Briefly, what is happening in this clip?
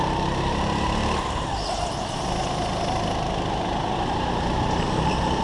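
Kart engine heard from onboard at racing speed, its pitch rising and falling with the throttle through the corners over a constant low rumble.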